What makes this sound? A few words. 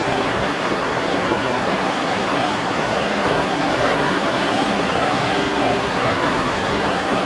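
ocean surf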